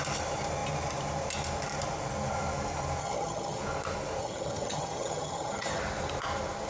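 Stainless-steel idiyappam press and steel plates clinking and knocking as they are handled, a scattered series of short metal knocks with one louder clatter near the end.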